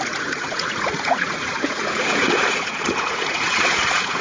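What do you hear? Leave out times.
Shallow flowing water trickling over rock, with irregular splashes from feet wading through it.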